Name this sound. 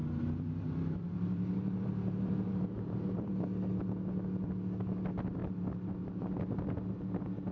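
motorboat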